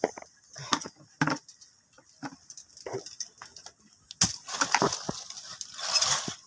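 Dry twigs and dead leaves snapping and crackling as they are broken and crumpled by hand to build a small fire, in a string of short irregular snaps with longer rustling bursts around four and a half and five and a half seconds in.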